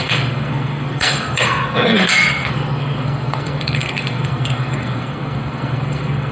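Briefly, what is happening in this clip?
An egg knocked sharply against a plate a few times and its shell cracked open.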